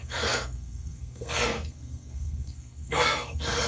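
A man breathing hard while doing push-ups: five short, sharp breaths, the last two in a quick pair.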